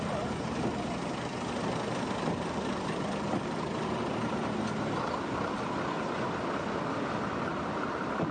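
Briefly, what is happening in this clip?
British Rail Class 121 single-car diesel railcar running past at close range, its engine and wheels on the rails making a steady noise.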